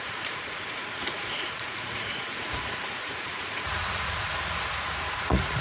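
Steady outdoor background hiss with a few faint clicks, and one sharp knock about five seconds in.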